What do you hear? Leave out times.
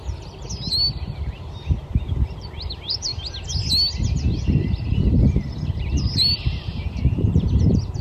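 Several wild birds singing and calling.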